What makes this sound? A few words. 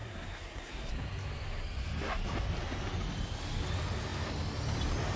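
mobile phone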